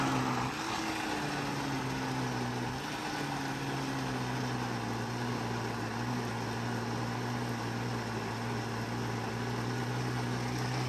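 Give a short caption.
Countertop blender running continuously, churning thick puppy mush of soaked food and baby rice cereal. The motor's pitch sags just after it switches on as it takes the load.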